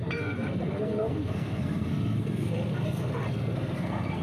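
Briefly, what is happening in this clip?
Street noise of engines and indistinct voices.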